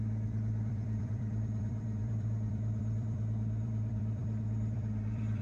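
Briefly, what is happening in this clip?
Road vehicle's engine running steadily while driving, heard from inside the cab as a constant low drone.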